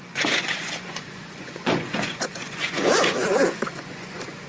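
Hands handling a padded soft case, with scattered short rustles and knocks. About three seconds in there is a short call that rises and falls in pitch.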